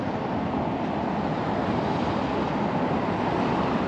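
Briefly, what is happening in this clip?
City street traffic noise.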